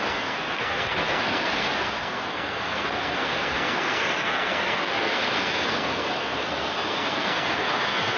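Harbour water lapping against the quay and moored boats, mixed with wind: a steady rushing noise that swells three times.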